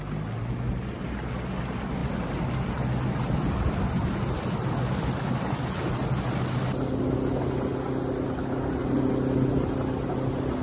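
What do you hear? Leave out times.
Motorboat engine running the boat up to speed, with a steady drone, plus the rush of water and wind as the hull moves fast.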